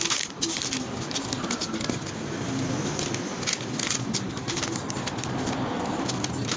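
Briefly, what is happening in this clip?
A MAX stapler and a sheet of paper being handled.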